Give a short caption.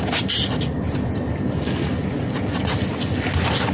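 Rustling and scraping against a cardboard box.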